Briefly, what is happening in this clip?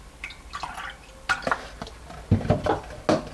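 Light clicks and taps of kitchen items being handled and set down on a glass-ceramic hob: a paper flour bag and a scoop.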